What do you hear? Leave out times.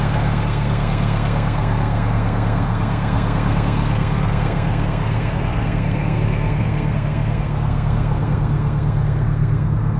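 The engine of a 1977 American LaFrance Century Series fire truck idling steadily.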